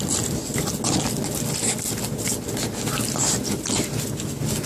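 A Jack Russell terrier sucking and licking at a Great Dane's armpit fur as if nursing, making a run of irregular mouth smacks and clicks.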